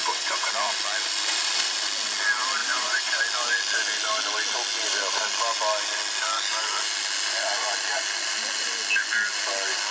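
Homebrew direct-conversion receiver on the 80 m band playing loud, steady band hiss through its speaker, with faint garbled single-sideband voices of radio amateurs coming through the noise. The receiver has no audio bandwidth filtering, so the hiss is wide open and very noisy, which is typical of 80 metres.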